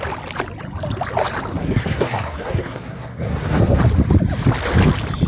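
Wind buffeting the microphone over sloshing paddy water, with gusts growing stronger about two-thirds of the way in.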